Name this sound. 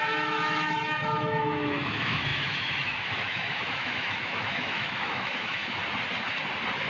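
train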